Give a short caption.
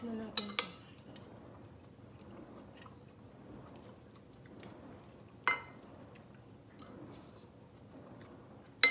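A metal spoon clinking against ceramic bowls and plates during a meal.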